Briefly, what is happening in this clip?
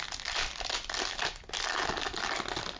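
Foil wrapper of a hockey card pack crinkling as it is torn open and peeled off the cards.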